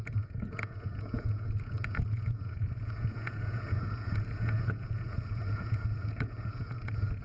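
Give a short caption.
Enduro mountain bike descending a rocky, gravelly trail, heard from a camera on the bike or rider. A steady low rumble of wind and rolling tyres runs under frequent knocks and rattles as the bike hits loose stones.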